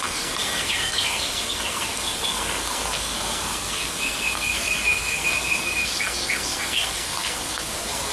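Several birds chirping and calling over a steady outdoor background noise, with one long, even, high-pitched call through the middle.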